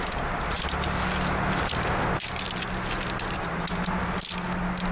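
Jointed tent pole sections clicking and clinking as they are pulled out of a collapsed tent and taken apart, a sharp click every second or so over a rustle of tent fabric.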